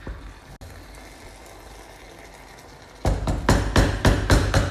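Wooden spoon knocking and scraping against the sides of a non-stick pan while stirring a thick yam and fish stew. The knocks start about three seconds in as a quick run of sharp knocks, about four a second.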